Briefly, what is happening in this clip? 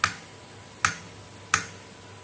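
Light, sharp clicks from a multimeter's metal probe tip tapping and scraping across the solder pads and traces of a circuit board during a continuity check.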